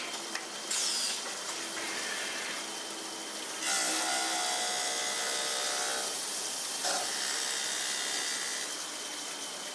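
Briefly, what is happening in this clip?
Automatic glass corner grinding machine's grinding wheel chamfering glass corners under a water spray.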